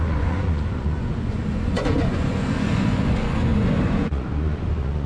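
Steady low rumble of road traffic passing by, with a short ringing clink about one and a half seconds in.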